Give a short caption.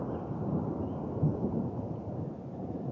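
Rolling thunder.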